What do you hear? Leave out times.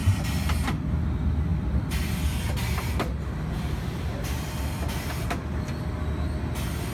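STEEN ST 828 chicken drumstick deboning machine running.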